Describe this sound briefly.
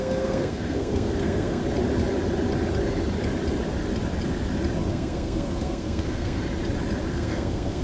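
Steady low rumble inside the cabin of a Mercedes-Benz W211 E-Class with the engine idling.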